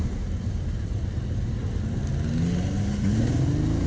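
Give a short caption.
Kawasaki Brute Force 750 ATV's V-twin engine being ridden, revving up and down in a series of throttle surges.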